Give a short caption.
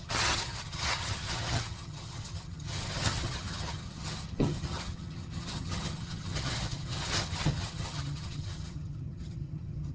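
Murphy bed being folded down from the wall: the plastic wrapping on the mattress rustling in several short rushes.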